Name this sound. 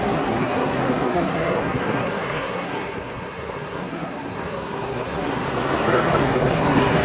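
ocean waves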